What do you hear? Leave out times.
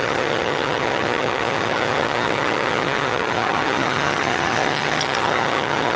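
Heavy diesel engines running steadily: a Mercedes-Benz Actros V8 heavy-haulage truck and a mobile crane.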